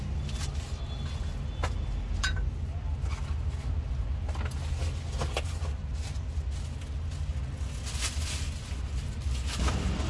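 Steady low rumble of passing street traffic, with scattered sharp knocks and clicks from a cleaver on a wooden chopping board and from food containers being handled. Near the end a plastic bag rustles.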